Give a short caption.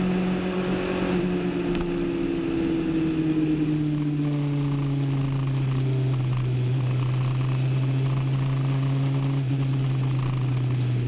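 Kawasaki ZX-6R 636 inline-four engine cruising at steady revs, with wind and road noise.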